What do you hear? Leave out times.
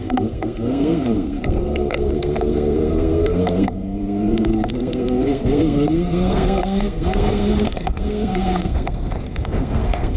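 Kawasaki KX85's two-stroke single-cylinder engine being ridden hard, its pitch climbing and dropping again and again as the throttle opens and closes, with scattered knocks from the bike.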